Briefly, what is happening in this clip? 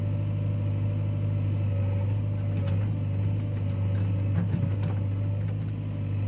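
JCB 3DX Eco Xpert backhoe loader's 49 hp diesel engine running steadily while the backhoe digs, with a few short knocks from the digging.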